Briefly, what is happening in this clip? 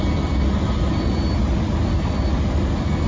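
Hyundai HX520L tracked excavator's diesel engine running under load with the hydraulics working, while a warning beeper sounds in a steady repeating pattern.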